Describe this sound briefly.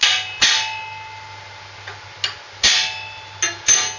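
Hammer blows on a steel drift, gently tapping ball-bearing races into a Lister D engine's crankshaft housing.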